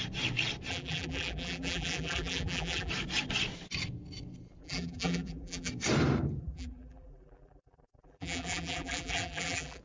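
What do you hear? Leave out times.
Hand file rasping on the steel of a falchion blade clamped in a vise.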